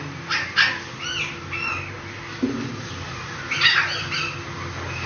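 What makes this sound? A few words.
puppy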